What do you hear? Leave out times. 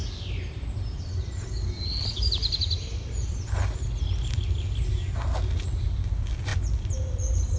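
Outdoor ambience: scattered bird chirps and calls over a steady low rumble, with a few soft scuffs and taps of shoes on concrete.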